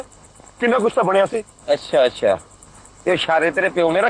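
Crickets chirping in a steady high-pitched pulse, about five chirps a second, under men's conversation in Punjabi.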